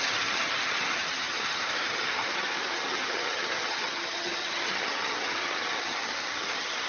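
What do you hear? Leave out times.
HO scale model train running past on the layout track, over a steady hiss.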